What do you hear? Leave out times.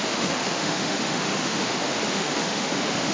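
Mountain stream rushing over boulders in small white-water cascades.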